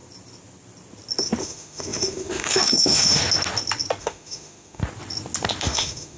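A kitten at play on carpet: scattered light taps and clicks, with a louder scuffling clatter about two and a half seconds in.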